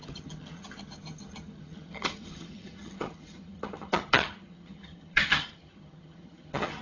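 Rapid light ticking of dried herbs shaken from a shaker over a stainless steel bowl, followed by scattered sharp knocks and clatters of jars and utensils handled on a kitchen counter, several in quick succession. A low steady hum sits underneath.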